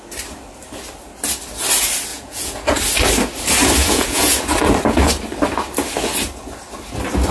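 Close-up rustling, knocks and footsteps on a tiled floor as a laundry basket is handled and set down. Faint at first, then busier from about one and a half seconds in, with the loudest knocks around the middle.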